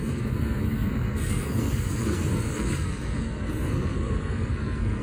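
Double-stack intermodal freight train cars rolling past at speed, a steady rumble of wheels on rail.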